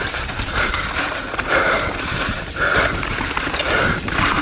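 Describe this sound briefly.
Downhill mountain bike ridden fast down a dirt trail: tyres on loose dirt and the bike rattling and clattering over bumps and roots, over a steady rumble of wind on the microphone.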